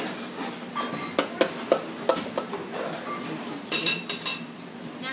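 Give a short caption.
Kitchen clatter: metal utensils clinking and scraping against metal bowls, plates and containers, with kitchen staff talking in the background.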